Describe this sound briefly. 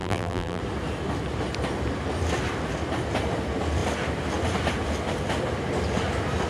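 Electric commuter train running along the line, its wheels clacking steadily over rail joints and points.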